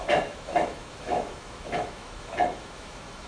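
An animal calling five times in quick succession, short calls about half a second apart.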